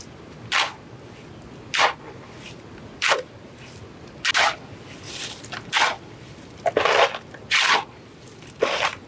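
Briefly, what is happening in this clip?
A bamboo-handled shovel scraping and digging into a pile of gravel, sand and cement, turning the mix by hand.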